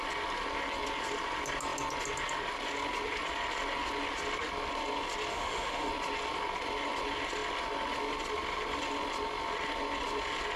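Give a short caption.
A few clicks and knocks.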